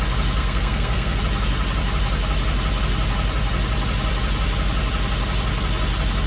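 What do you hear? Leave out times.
Tow truck engine idling steadily, heard from inside the cab.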